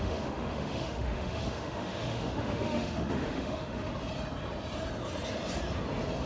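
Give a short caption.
Double-stack intermodal freight train rolling past, its cars rumbling steadily with a rhythmic clickety-clack of wheels over rail joints and a steady wheel squeal underneath.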